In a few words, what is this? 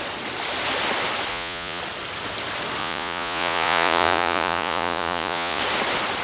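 rushing noise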